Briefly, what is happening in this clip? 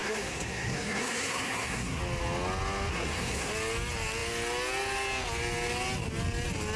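Snowmobile engine under way, its pitch rising and falling repeatedly as the throttle is worked, over a steady rushing noise.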